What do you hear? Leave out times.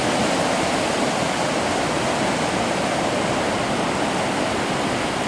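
Ocean surf breaking and washing up on the shore, a steady wash of noise.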